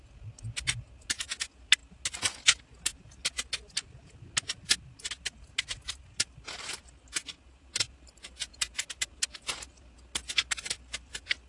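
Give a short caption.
Cardboard jigsaw puzzle pieces being sorted by hand and dropped into plastic puzzle sorter trays.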